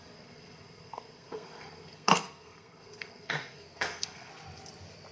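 A plastic cup of juice set down on a stone countertop with one sharp knock about two seconds in, followed by two lighter knocks and a few faint clinks of a spoon and plate, over a faint steady hum.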